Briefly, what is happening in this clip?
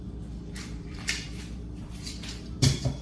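Scattered sharp clicks and clatters of live blue crabs' shells and claws being handled in a metal mesh colander.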